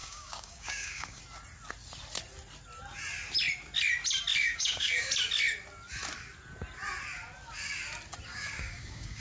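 Birds chirping in the background, with a loud run of about eight harsh, crow-like cawing calls about three and a half seconds in.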